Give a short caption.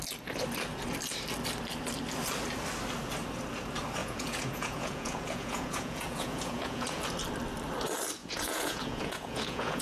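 Close-miked chewing of crunchy fried chicken, with wet mouth sounds and many short crisp clicks.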